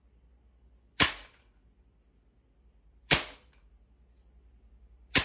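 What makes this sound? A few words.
air rifle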